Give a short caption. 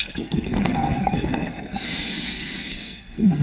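Scuba diver breathing through a regulator underwater.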